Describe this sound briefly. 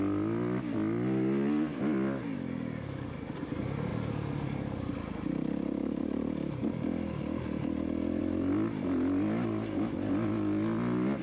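2023 Honda CRF250R's single-cylinder four-stroke engine running under load as the dirt bike is ridden, its pitch climbing and dropping again and again as the throttle is opened and closed.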